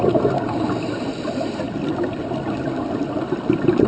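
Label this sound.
water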